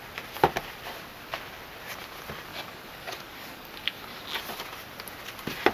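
Hands handling and turning a small cardboard box on a tabletop: faint scattered taps and rubs, with two sharper knocks about half a second in and about five and a half seconds in.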